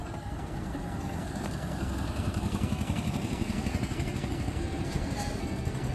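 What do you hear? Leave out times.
Tractor engines running as tractors drive past one after another on cobblestones, the sound swelling as each one comes close.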